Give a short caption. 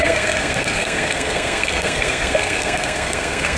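Underwater ambience picked up by a camera held under the sea: a steady muffled hiss with a faint hum, scattered sharp clicks and irregular low thumps.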